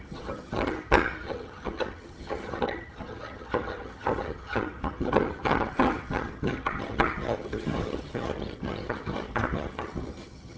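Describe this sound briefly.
Bolts with red washers being screwed in by hand through a windsurf board into the foil's Deep Tuttle mast head.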